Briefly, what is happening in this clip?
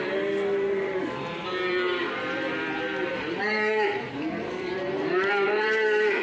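Many cattle mooing, their long calls overlapping one another.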